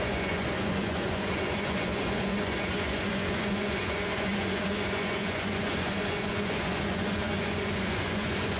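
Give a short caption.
Freight train of loaded covered hopper cars rolling steadily past, with a continuous noise of steel wheels on the rails.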